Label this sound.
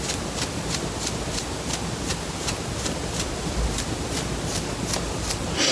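paintbrush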